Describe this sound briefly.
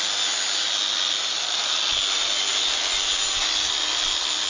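Angle grinder with a flap disc grinding steel, a go-kart axle, running loudly and steadily with a high whine over the grinding hiss.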